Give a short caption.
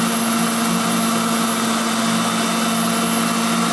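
Waldown tool post grinder running steadily, its wheel grinding the internal ER40 taper bore of a collet chuck turning in the lathe: a constant motor whine over grinding noise.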